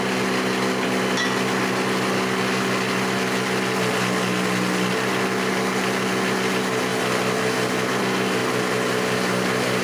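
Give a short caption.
Bench grinder with a wire wheel running steadily, a metal mower part held against the spinning wire brush to clean off rust and old grass. A steady motor hum sits under a continuous scratchy hiss of the bristles.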